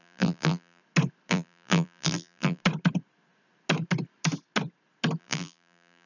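Computer keyboard keys typed slowly one at a time: irregular single clicks in short runs, with a pause of about a second midway.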